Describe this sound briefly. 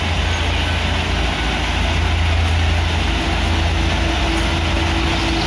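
Class 153 diesel railcar drawing along the platform with its underfloor diesel engine droning. It grows louder as it nears and passes.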